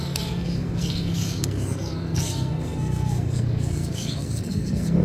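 Small two-stroke nitro engine of a 1/10-scale RC monster truck idling while it warms up, getting louder and a little higher in pitch near the end as the throttle is opened. Birds chirp over it.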